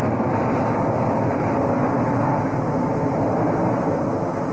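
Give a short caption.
Boeing 787 Dreamliner climbing out overhead.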